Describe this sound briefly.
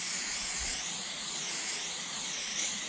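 Aerosol spray-paint can hissing as chrome (silver) paint is sprayed: several short bursts.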